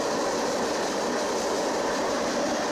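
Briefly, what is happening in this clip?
Freight train rolling along, heard from the open end platform of a moving freight car: a loud, steady noise of steel wheels running on the rails.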